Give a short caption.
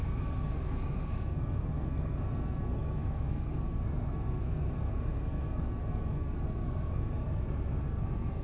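Kubota M7060 tractor's four-cylinder diesel engine running steadily, heard from inside the cab.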